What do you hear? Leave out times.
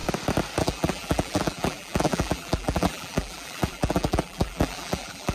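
Fireworks battery firing a loud burst.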